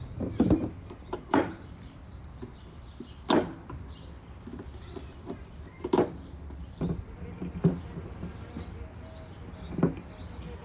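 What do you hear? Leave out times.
Knife chopping through fresh corn cobs onto a wooden cutting board.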